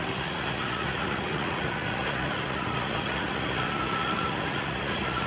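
Motorcycle engine running steadily at cruising speed, with constant wind and road noise on the microphone.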